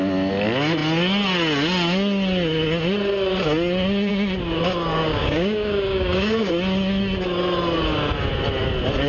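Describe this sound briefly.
Yamaha YZ125 two-stroke single-cylinder motocross engine under hard riding, its pitch rising sharply and dropping back again and again as the throttle is opened and chopped and the gears change. Heard from a chest-mounted camera on the rider.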